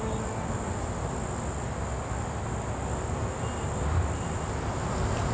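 Crickets trilling steadily in one high, unbroken tone over low outdoor background noise.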